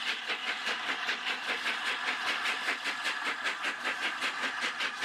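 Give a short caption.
Steam locomotive chuffing with rapid, even exhaust beats and a steady hiss as a steam-hauled train gets under way.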